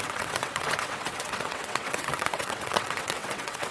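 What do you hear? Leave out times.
Rain falling steadily on an umbrella canopy: an even hiss of many drops, with lots of sharper single drop hits.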